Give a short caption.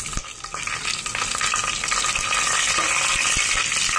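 Whole spices (cinnamon sticks, bay leaves, star anise, cumin seeds and cardamom) sizzling and crackling in hot oil in a steel pot.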